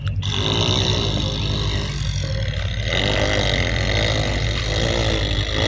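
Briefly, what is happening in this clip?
A person's voice making low, growling engine noises in repeated drawn-out stretches, imitating a tractor straining as it tows, over a steady low hum.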